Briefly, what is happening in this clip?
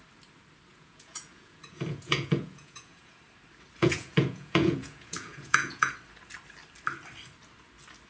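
Metal fork and knife clinking and scraping against a glass plate while cutting an omelette.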